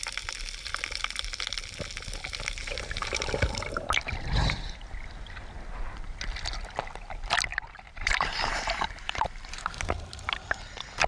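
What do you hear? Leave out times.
Underwater sound picked up by a camera below the surface: irregular sharp clicks and crackles, with several bursts of bubbling and rushing water.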